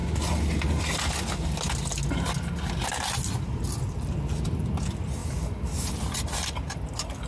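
Aluminium foil burger wrapper crinkling and rustling as it is handled, with chewing and biting between. The loudest crinkle comes a little under three seconds in.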